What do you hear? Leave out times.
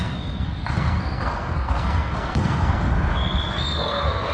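Indoor volleyball play in a gym: the ball being hit and bouncing, sneakers squeaking briefly on the court floor about a dozen times, and players calling out, all echoing in the hall.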